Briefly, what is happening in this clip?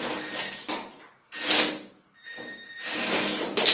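Cordless impact driver running in three bursts.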